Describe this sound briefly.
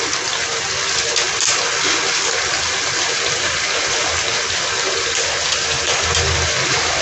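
Thick tomato-cashew masala simmering in a kadai.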